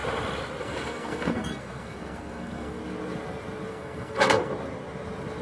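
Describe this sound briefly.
Priestman Bogmaster tracked excavator's diesel engine running steadily as it digs, with bursts of knocks and clanks from the bucket and boom at intervals.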